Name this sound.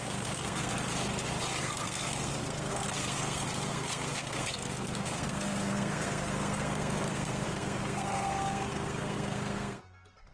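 lawn mower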